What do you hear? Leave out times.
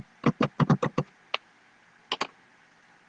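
Digits being typed on a computer keyboard: sharp key clicks in irregular quick runs.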